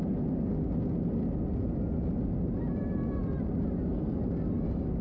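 Steady, loud cabin rumble of an Airbus A320's CFM56 engines and airflow, heard from inside the passenger cabin.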